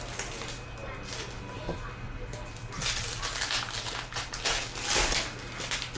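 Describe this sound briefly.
Foil trading-card pack wrappers being torn open and crinkled, with cards and a cardboard box handled: scattered sharp crackles and snaps.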